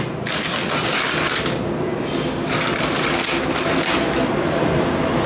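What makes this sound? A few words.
aluminium foil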